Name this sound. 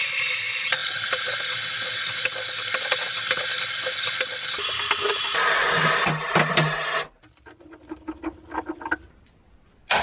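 hiss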